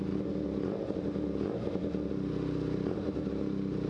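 Benelli 300's parallel-twin engine running at idle, apparently without its muffler fitted. The steady note turns uneven for a few seconds in the middle, then settles again.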